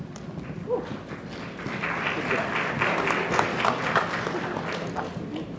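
Audience applauding, swelling about two seconds in and fading out near the end.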